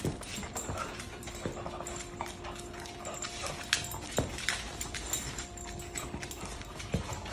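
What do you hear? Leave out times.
A dog's claws clicking and tapping faintly and irregularly on a hardwood floor as it moves about searching, over a faint steady hum.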